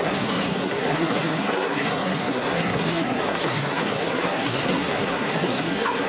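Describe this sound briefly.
Loaded grain hopper wagons of a long freight train rolling past, a steady rumble of steel wheels on rail with faint clacks over the rail joints.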